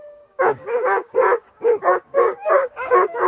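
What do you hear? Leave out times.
A pack of hunting dogs barking and yelping in quick succession, many voices overlapping.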